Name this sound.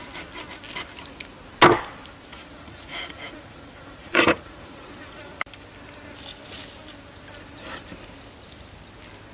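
cleaver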